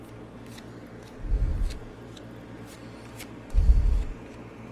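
Tarot cards being dealt onto a cloth-covered table, with two soft low thuds, one about one and a half seconds in and one near four seconds, and faint card clicks between them.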